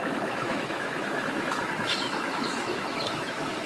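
Bass boat's outboard motor running steadily at low speed while the boat is manoeuvred at the dock.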